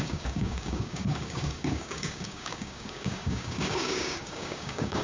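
Puppies' paws and claws tapping and scrabbling on a hard floor as they play, many small irregular taps and knocks, with a brief rustle about three and a half seconds in and a cluster of louder taps near the end.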